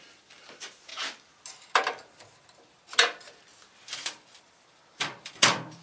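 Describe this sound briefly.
Someone rummaging and handling things at a workbench: a string of irregular knocks and clatters, about nine in all.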